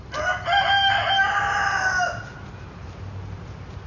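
A rooster crowing once, a single call of about two seconds that opens with a few short notes and then holds a long note that dips slightly as it ends.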